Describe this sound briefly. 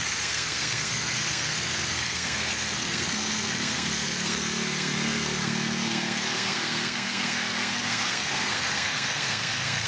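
Very heavy rain pouring down onto a flooded road, a loud steady hiss.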